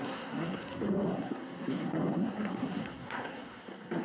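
Several people sitting back down on chairs at folding tables: chairs shifting and bumping, with rustling. There are louder thuds about one and two seconds in and a sharp click near the end.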